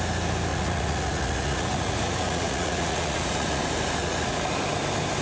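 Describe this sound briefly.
Cessna 172's piston engine and propeller droning steadily, heard inside the cabin with air noise.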